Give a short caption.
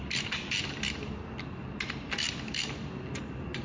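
Hand ratchet wrench clicking as nuts on a Thermo King engine's cylinder head are turned.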